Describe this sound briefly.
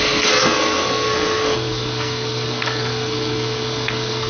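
Woodworking machinery on a wooden cable drum production line running and working timber: a steady machine hum under harsh cutting noise.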